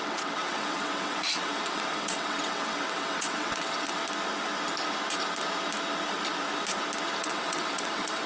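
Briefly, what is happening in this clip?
TIG tack welding on a square-tube steel box: scattered sharp clicks and ticks.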